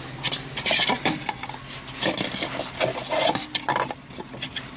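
Black plastic drainage-tile caps clattering and knocking against each other and the excavator cab's metal floor as they are picked up by hand, in an irregular run of hollow knocks.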